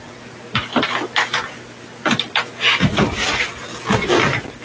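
A string of faint clicks, knocks and rustles from a person moving about a small room and handling things, a little busier in the second half.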